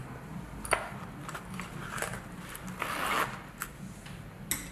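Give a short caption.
Hands loading a waxed-canvas tool roll: scattered light clicks, short rustles and scrapes as the zipper pouch is worked, small clips are slid onto the canvas slots and a hera marker is pushed into a pocket.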